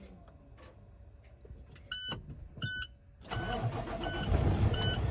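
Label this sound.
truck engine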